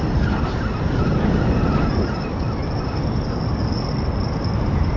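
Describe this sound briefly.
Wind buffeting the microphone over a steady low outdoor rumble.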